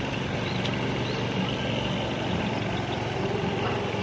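Steady low hum of a vehicle's engine with road noise, heard from inside the moving vehicle.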